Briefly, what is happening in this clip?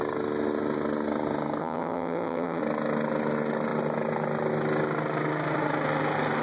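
Air ambulance helicopter's rotor and turbine noise, steady and loud.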